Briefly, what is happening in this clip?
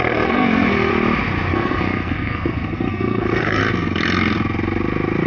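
Yamaha ATV engine revving up and easing off again and again while riding through soft sand.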